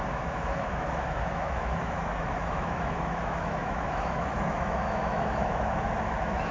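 Open-field ambience: a steady distant traffic hum, with short high insect chirps repeating every second or so.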